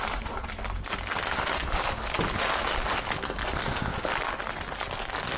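Clear plastic film wrapping crinkling and crackling irregularly as hands struggle to pull a T-shirt out of it, the shirt coming free near the end.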